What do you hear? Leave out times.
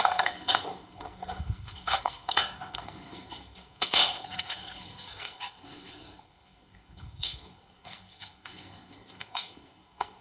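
Hands handling a Canon EOS 250D camera kit and its packaging: quiet, scattered clicks, taps and rustles.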